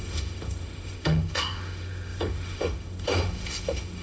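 Metal clicks and clinks of lug nuts and a lug wrench being worked onto a truck wheel's studs: a ringing clink a little after a second in and a sharp clank a little over three seconds in, over a steady low hum.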